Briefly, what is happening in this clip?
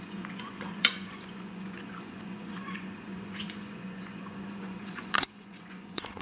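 A metal fork clinking and scraping on a plate during a meal, with a handful of sharp, louder clinks spread through and many fainter ticks between, over a steady low hum.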